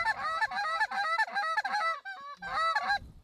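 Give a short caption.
Goose honking.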